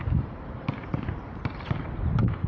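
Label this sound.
basketball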